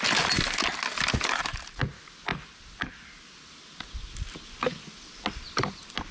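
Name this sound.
twigs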